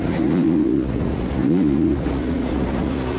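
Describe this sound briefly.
Motocross dirt bike engine being ridden hard, its pitch climbing and falling off again and again as the throttle is worked.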